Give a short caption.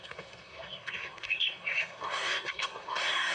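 Close-up eating sounds: wet chewing and lip-smacking, sharp clicks of wooden chopsticks against a ceramic bowl, and a few bursts of slurping as rice and braised meat are shoveled from the bowl's rim into the mouth. A few short high bird chirps sound now and then.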